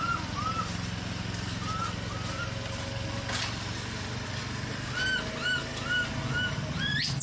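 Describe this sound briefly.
Runs of short, high chirping calls, four or five quick notes at a time, over a steady low hum.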